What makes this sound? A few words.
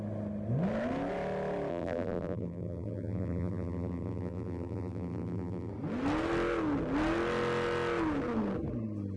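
car engine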